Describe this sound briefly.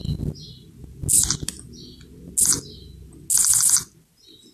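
Fingers tapping on a smartphone touchscreen.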